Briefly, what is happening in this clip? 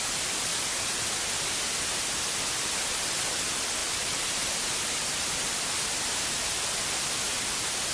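Loud, steady hiss like radio static or white noise, strongest in the high end.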